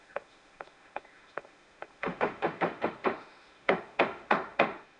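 Knocking on a front door: a few faint taps, then a rapid run of about seven loud knocks, a short pause, and four more evenly spaced loud knocks.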